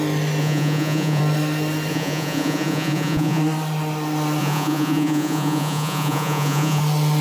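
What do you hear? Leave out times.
Ryobi cordless random orbital sander running steadily against a fiberglass boat hull, sanding primer and fairing compound smooth: a constant motor hum under the hiss of the pad on the surface.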